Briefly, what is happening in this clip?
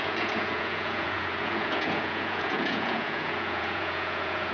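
Tracked hydraulic excavator's diesel engine running steadily while its bucket digs silt and rubble out of the riverbed.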